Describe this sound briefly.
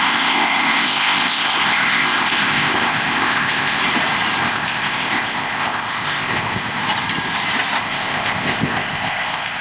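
A John Deere 6250R tractor's six-cylinder diesel engine runs under load, pulling a Case IH LB436 HD large square baler working through straw, with a steady mechanical whine.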